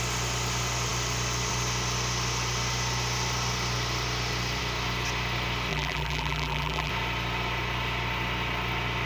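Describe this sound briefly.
An engine idling steadily, a constant low hum that holds the same speed throughout.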